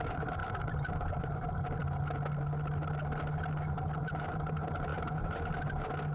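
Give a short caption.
Textron Havoc X side-by-side's engine running at a steady, low trail speed, with scattered clicks and rattles as it rolls over rough, rocky ground.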